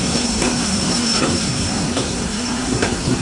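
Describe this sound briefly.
Norfolk & Western 611, a J-class 4-8-4 steam locomotive, standing under steam: a steady hiss of escaping steam with a low hum and a thin high whine running under it.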